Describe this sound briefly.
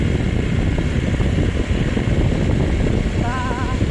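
Motorbike riding along: steady rumbling engine and wind noise buffeting the microphone.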